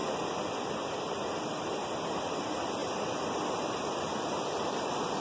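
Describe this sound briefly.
Steady rushing water noise, as from a sea or waterfall ambience track, at one even level with no rise and fall of breaking waves.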